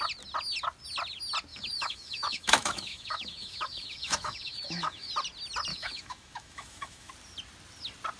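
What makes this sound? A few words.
chicks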